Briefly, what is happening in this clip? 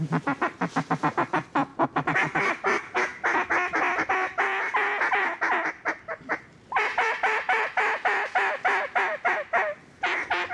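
Hand-blown duck calls sounding long runs of fast, repeated quacks, broken by short pauses. They are calling to ducks flying overhead to draw them in.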